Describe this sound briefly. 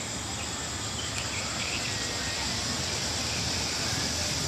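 Night insects trilling in a steady, high, pulsing drone over a low rumble.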